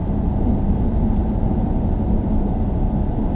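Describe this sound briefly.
Car driving along a road, heard from inside the cabin: a steady low rumble of engine and tyres that holds constant throughout.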